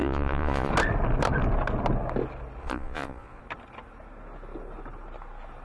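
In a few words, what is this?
car horn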